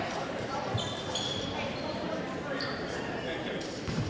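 Echoing gym crowd chatter with sneakers squeaking on the hardwood floor, about a second in and again near the end, and a basketball bouncing once on the court.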